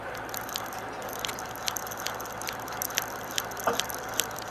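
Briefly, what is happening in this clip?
Conventional saltwater fishing reel being cranked.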